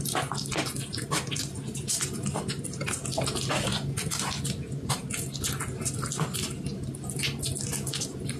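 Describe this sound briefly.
Crunching and crumbling of a powder reform made with fizzy water as it is crushed, a run of irregular crackles and snaps with a few louder cracks, over a steady low hum.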